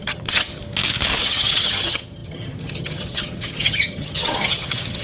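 Packaging being handled and rustling, with scattered light clicks and knocks and one loud rustle lasting about a second, about a second in.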